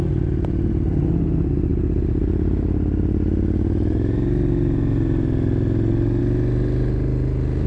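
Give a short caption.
KTM motorcycle engine idling steadily.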